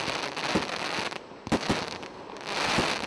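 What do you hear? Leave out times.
A 168-shot 1.25-inch "Imperator" fireworks cake firing in sequence.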